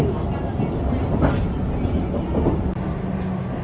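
Steady low rumble of the Kintetsu Blue Symphony electric express train running, heard from inside its carriage.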